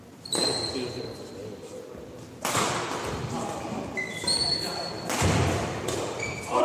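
Badminton rally on an indoor court: shoes squeak briefly on the floor a few times, with two sharp thuds of footwork or shots. A voice calls out loudly near the end.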